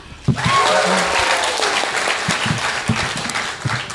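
Audience applauding, with a few voices mixed in; the clapping starts about half a second in and fades near the end.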